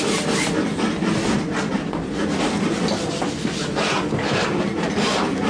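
Oil paint being scraped and rubbed onto a stretched canvas in repeated short strokes. A few strokes stand out, about one and a half seconds in and again about three and a half seconds in.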